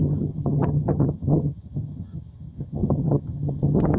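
Footsteps of a walking hiker on a dry, stony dirt trail: a run of uneven steps that eases off around two seconds in and picks up again, over low rumbling noise on the microphone.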